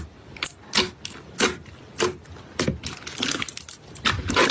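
Clear slime filled with foam beads being squeezed and pressed by hand, giving sharp pops and clicks about once or twice a second, with a denser run of crackling near the end.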